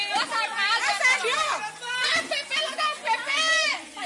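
Several young women's voices talking and shouting over one another, excited and loud, with no single speaker standing out.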